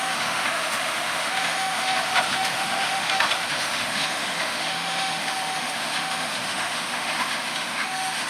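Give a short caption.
John Deere 6R 215 tractor's six-cylinder diesel engine working steadily under load while pulling a plough through stubble, growing gradually louder as it comes closer.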